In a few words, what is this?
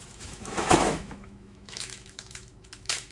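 card pack wrapper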